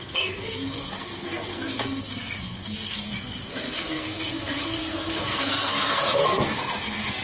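Pieces of fish frying in oil in a kadai: a steady sizzle, with a couple of sharp clicks of a metal utensil against the pan early on. The sizzle swells briefly about five and a half seconds in.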